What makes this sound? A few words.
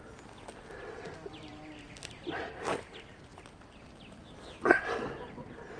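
fence charger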